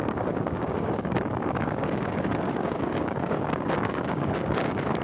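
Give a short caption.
Steady wind noise buffeting the microphone on a moving motorcycle, mixed with the bike's running and road noise.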